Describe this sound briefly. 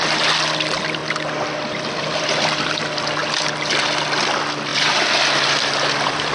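Gentle river water lapping at a stony bank.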